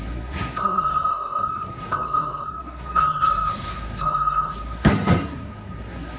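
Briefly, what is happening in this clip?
Caterpillar 950K wheel loader's diesel engine running.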